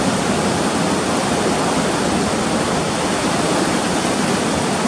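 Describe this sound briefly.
Fast mountain river running over rapids and rocks: a steady, full rush of water, broken by two momentary dropouts.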